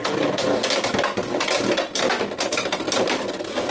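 Beyblade X tops, Driger Slash and an opponent, spinning and clashing in a plastic stadium: rapid, irregular clacks and knocks over a steady whir.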